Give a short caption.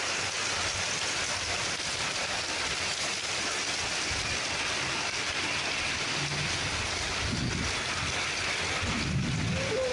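Heavy rain pouring down in a dense, steady hiss.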